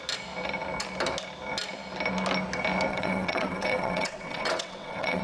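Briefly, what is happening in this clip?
Cast-iron valve linkage and hit-and-miss latch-out mechanism of a 1902 Globe Iron Works 8 HP engine worked over by hand.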